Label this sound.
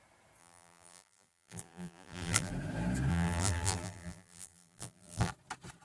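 car engine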